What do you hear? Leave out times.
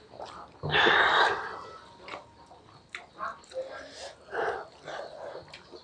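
Close-up eating sounds: chewing and mouth noises, with fingers mixing rice on steel plates.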